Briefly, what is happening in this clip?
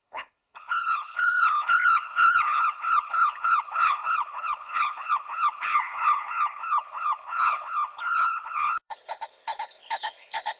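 Short separate yapping calls of a ring-tailed lemur.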